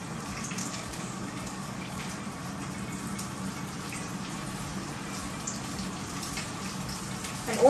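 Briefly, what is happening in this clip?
Steady hiss of a frying pan heating on a gas stove, with the low hum of an air fryer running under it and a few light utensil clicks.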